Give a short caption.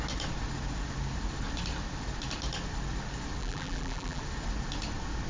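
Computer mouse clicking: scattered sharp clicks, several in quick pairs, over a steady low hum.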